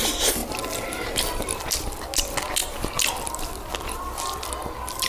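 A person eating rice by hand and chewing with the mouth close to the microphone: wet smacking and a run of sharp mouth clicks throughout.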